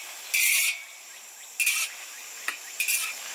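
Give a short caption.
A metal spatula scraping and clanking against a wok as bok choy is stir-fried, over a steady frying hiss.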